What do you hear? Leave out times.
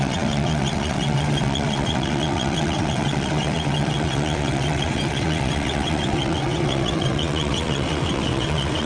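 Tractor engine running steadily.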